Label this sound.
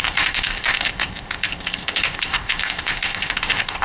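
mechanical keyboard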